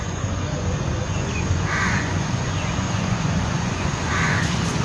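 A crow cawing three times, short hoarse calls a couple of seconds apart, over a low steady rumble.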